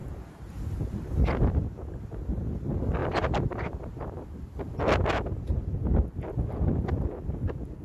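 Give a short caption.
Wind buffeting a phone's microphone, a low rumbling noise that surges in irregular gusts.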